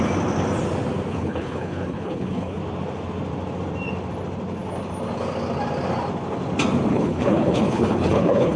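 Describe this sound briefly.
Heavy diesel trucks passing close on a highway, a steady low engine hum under tyre and road noise, with a couple of brief sharp sounds.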